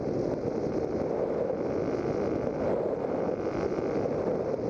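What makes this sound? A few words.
model airplane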